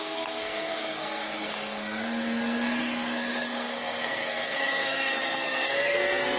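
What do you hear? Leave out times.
Electric motors and propellers of several E-flite Cessna 150 foam RC planes whining together.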